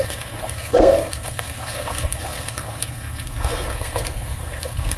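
A net bag of freshly caught shrimp, crab and fish emptied onto a plastic sheet: a sharp thump about a second in as the load drops, then water dribbling off the wet net and catch with faint, scattered pattering.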